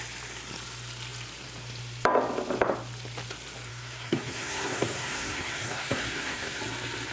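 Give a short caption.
Diced carrots and potatoes sizzling in melted butter in the stainless inner pot of an Instant Pot on sauté mode. A few knocks and scrapes come in as the vegetables are tipped in and stirred with a spatula.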